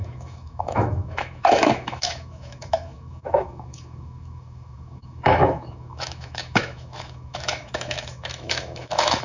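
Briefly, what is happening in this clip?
Plastic supplement bottles being handled on a stone countertop: a string of sharp clicks and clatters as caps are opened and pills taken out.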